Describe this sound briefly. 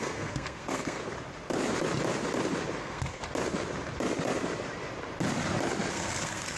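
Fireworks display.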